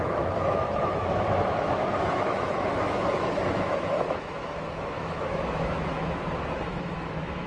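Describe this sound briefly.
Keihan electric commuter train running past on the tracks.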